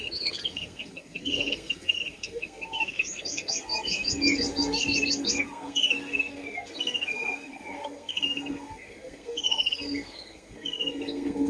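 Birds chirping repeatedly, short high calls with a quick run of rapid high notes about three and a half seconds in. A faint low steady hum comes and goes underneath.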